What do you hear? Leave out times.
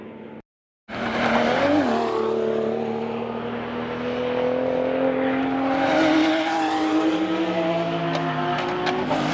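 Several race cars going past one after another at racing speed, their engines revving hard, pitch climbing and dropping as each car passes.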